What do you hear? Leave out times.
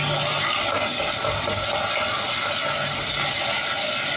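Food frying in hot oil in a pan, a steady sizzle with clinks of a utensil stirring.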